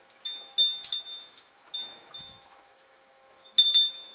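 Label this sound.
hose spray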